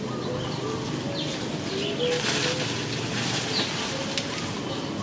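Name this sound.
birds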